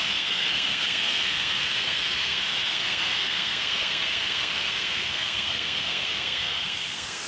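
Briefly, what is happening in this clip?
Steady rushing of a large waterfall heard up close.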